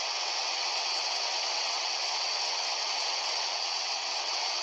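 Steady FM static hiss from a Kenwood dual-band handheld transceiver tuned to the ISS downlink on 145.800 MHz, squelch open with no voice on the channel.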